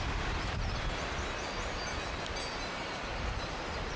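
Steady rushing of a mountain stream in the background, with a few faint high chirps about a second in.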